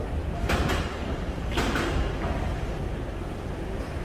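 Steady low rumble of a concrete parking garage, with two short scraping, hissing noises about a second apart.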